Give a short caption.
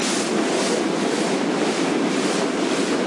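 Italian-built Mallet steam locomotive climbing a mountain grade past the listener, its exhaust beating in an even rhythm.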